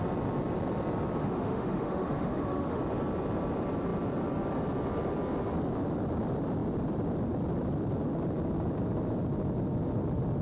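Wind rush buffeting the microphone on a Honda CBX1000 at motorway speed, with the bike's inline-six engine running steadily beneath it. The higher hiss eases a little about five seconds in.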